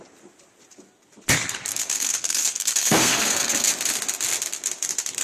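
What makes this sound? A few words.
firework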